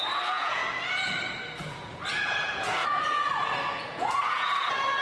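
Volleyball struck sharply about three times during a rally, roughly two, three and four seconds in, amid high shouting voices of players and spectators in a gym.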